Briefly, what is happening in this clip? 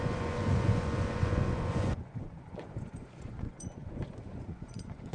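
Boat's outboard motor running at speed, a steady drone with wind and rushing water from the hull.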